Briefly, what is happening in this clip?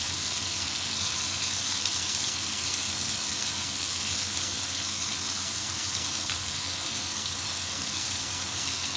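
Chicken pieces and onion sizzling steadily in hot oil in a nonstick wok, over a steady low hum.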